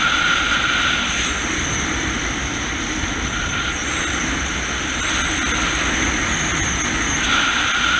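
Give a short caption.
Jet ski engine and jet pump running steadily at cruising speed, with wind and water noise over the mounted camera.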